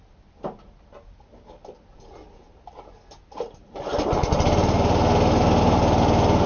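Tecumseh lawn mower engine, long neglected, with its carburettor untouched, started by hand: a few light knocks, then about three and a half seconds in it catches and runs steadily and loud.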